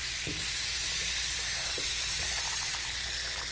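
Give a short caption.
Tap water running steadily into a sink while a circuit board is washed.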